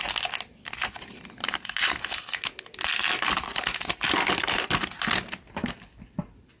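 Foil wrapper of an Upper Deck hockey card pack being torn open and crinkled by hand: a run of crackling tears that is loudest around the middle and stops about five seconds in.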